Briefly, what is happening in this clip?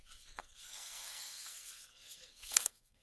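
A sheet of grid paper being folded and creased by hand.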